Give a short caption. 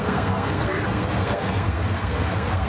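Pasta and pasta water sizzling in an aluminium pan of hot olive oil on a gas range, a steady hissing over a constant low rumble.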